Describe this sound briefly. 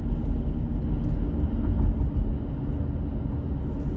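Car driving along a road: a steady engine and tyre hum, with a few low thumps from bumps and some light ticks scattered through.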